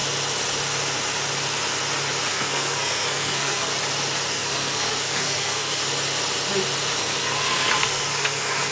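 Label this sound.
machinery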